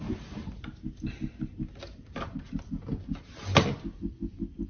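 Plastic Blu-ray case and its paper inserts being handled, with light clicks and rustles and one sharp plastic snap nearly four seconds in as the case is opened. A faint low pulsing, about five a second, runs underneath.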